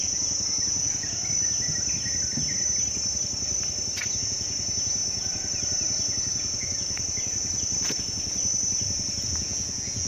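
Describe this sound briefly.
Insects trilling in one continuous, steady high-pitched drone, with faint short chirps scattered through it.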